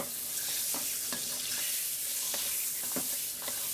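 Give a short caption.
Beef frying in butter in a pan, sizzling steadily, while a utensil stirs it with frequent short knocks and scrapes against the pan.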